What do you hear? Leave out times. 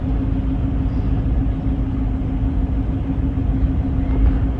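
CSX mixed freight train of tank cars rolling past over a grade crossing.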